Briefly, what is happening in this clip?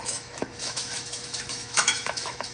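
Spatula clicking and scraping against a glass baking dish and ceramic plates as cinnamon rolls are lifted out and served, a handful of light separate clicks spread through.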